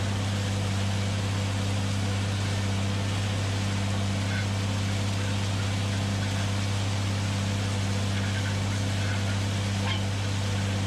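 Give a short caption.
John Deere 4555 tractor's six-cylinder diesel running at a steady, even speed while pulling a disk through corn stalks, a constant low drone with no change in pitch or level.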